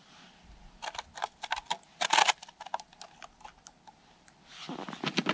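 Light plastic clicks and scrapes as a winter tip-up (zherlitsa) is handled and set down over a hole in the ice, then, near the end, denser crunching of snow and crinkling of a plastic water jug being picked up from the ice.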